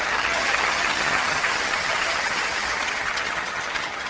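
Crowd of spectators applauding a won point, dying down a little near the end.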